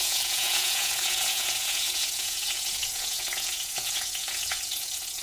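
Whole spices (cumin seeds, dried red chillies and bay leaves) sizzling in hot oil in a kadhai during the tempering (tadka): a steady frying hiss with a few small crackles, easing off a little toward the end.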